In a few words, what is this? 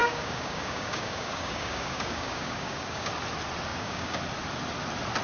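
car horn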